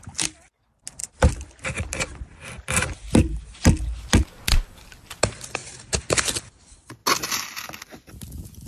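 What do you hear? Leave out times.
A green wooden stick being split apart by hand.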